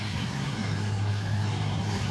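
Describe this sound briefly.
Union Pacific EMD SD70AH diesel locomotives approaching and passing, a steady low engine drone that grows louder as the units draw close.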